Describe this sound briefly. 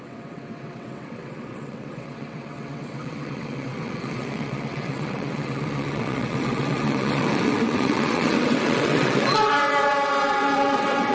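Diesel locomotive hauling a passenger train, its engine and wheels getting steadily louder as it approaches.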